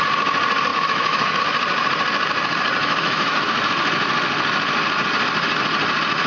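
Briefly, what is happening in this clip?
LG three-phase washing machine motor, fed by a variable-frequency drive, running steadily at speed as it drives a bank of small generators. It makes a continuous mechanical whirr with a steady high whine.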